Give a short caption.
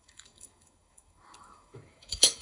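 Metal ladle clinking against a stainless-steel Saladmaster pot and serving bowls while soup is ladled out.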